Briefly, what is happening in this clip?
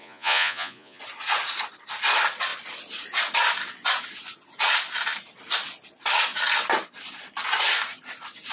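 Shovels scraping through damp sand-and-cement mortar as it is spread over a floor slab.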